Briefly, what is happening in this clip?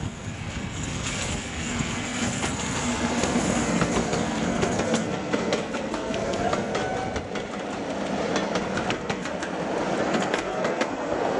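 Diesel locomotive hauling a train of coaches past at speed.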